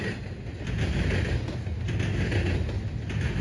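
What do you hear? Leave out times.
CN double-stack intermodal freight train: the diesel locomotives' low engine drone builds as they approach.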